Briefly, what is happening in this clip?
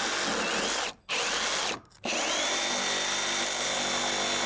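Handheld power drill running under load into a structural insulated roof panel.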